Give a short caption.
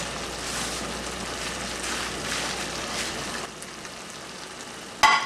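Curry gravy sizzling and bubbling in a nonstick frying pan while a silicone spatula stirs and scrapes eggplant pieces through the sauce.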